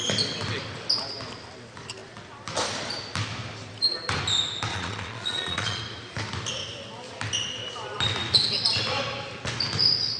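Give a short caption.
Basketball game play in a large hall: a ball bouncing on a hardwood court, short high sneaker squeaks, and players' indistinct shouts, all echoing in the gym.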